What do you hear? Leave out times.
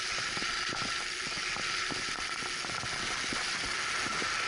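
Mountain bike rolling fast down a concrete path: a steady rushing hiss of wind over the handlebar-mounted microphone and tyre noise, with frequent small knocks and rattles from the bike over bumps.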